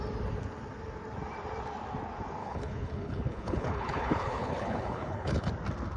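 Wind rumbling on the microphone of a moving bicycle, with street traffic around it; the noise swells for a couple of seconds around the middle, and a few sharp clicks stand out.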